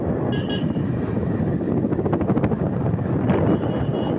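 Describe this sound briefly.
Wind rushing over the microphone of a motorcycle being ridden, over its engine and road noise.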